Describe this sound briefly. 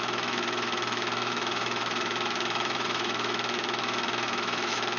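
Film projector running: a steady mechanical whirr with a constant hum.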